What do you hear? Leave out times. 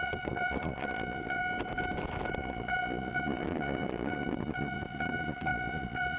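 Japanese level-crossing alarm ringing steadily as an Ichibata Electric Railway 3000 series electric train runs past with a rumble of wheels and motors.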